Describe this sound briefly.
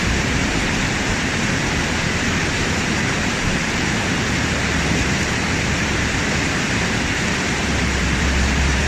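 Fast, shallow river rushing over rocks through a riffle: a steady, even rush of water.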